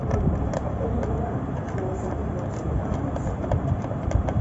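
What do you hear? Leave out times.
A cat crunching dry kibble from a bowl, eating hungrily.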